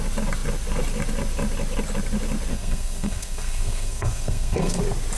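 Cotton swab scrubbing a wet circuit board around freshly soldered pads: faint, rapid scratchy rubbing, then two or three sharp clicks near the end.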